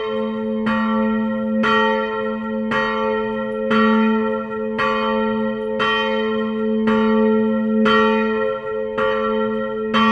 Imp. de Leglise, Chénelette, France - Chénelette - clocher
Chénelette - Rhône
clocher - 19h + Angélus
France métropolitaine, France, 26 August 2018, 19:00